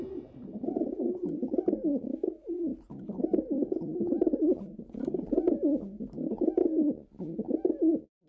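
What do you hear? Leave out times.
Domestic pigeons cooing.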